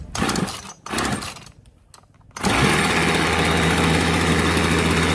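Kanto 3800 two-stroke chainsaw being pull-started: two pulls of the starter cord, then the engine catches about two and a half seconds in and runs steadily at a raised idle. It starts after the carburettor's fuel needle was opened further and the throttle screw set up to help it start.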